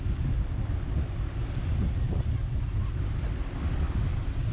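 Wind buffeting the microphone: a constant, fluttering low rumble with a lighter hiss above it.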